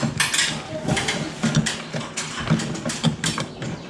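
Irregular scraping, rustling and light knocks from a hand and arm groping inside a ceiling cavity through a recessed-light hole in drywall, with the loose wires brushing against it.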